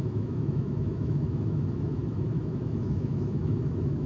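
Steady low cabin rumble inside an Airbus A350-900 airliner on approach: engine and airflow noise from the Rolls-Royce Trent XWB engines.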